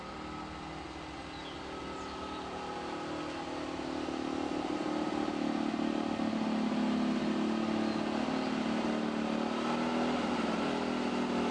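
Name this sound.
model engine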